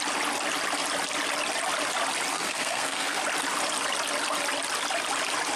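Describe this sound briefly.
Shallow stream running over a stony, cobbled bed: a steady babble of water with many small trickles and splashes.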